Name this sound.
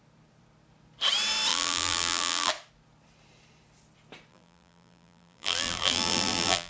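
power drill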